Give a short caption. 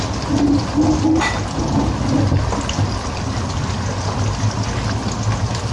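Eggplant pieces deep-frying in hot oil in a wok: a steady sizzle.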